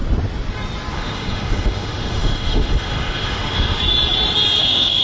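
A large convoy of motorcycles riding with a low rumble of engines; horns start sounding about half a second in and build into a loud, steady blare of several horns near the end.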